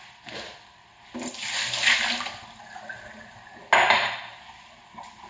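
Water poured out of a glass measuring cup into a stainless steel kitchen sink for about a second, then the glass cup set down on the countertop with a sharp clink.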